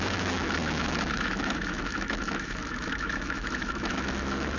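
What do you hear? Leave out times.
Quad bike engine running while being ridden at a steady pace.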